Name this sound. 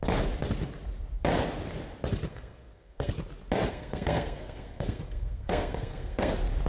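firework cake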